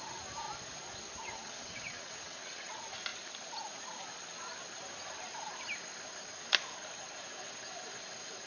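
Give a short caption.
Steady high-pitched insect drone from the surrounding bush.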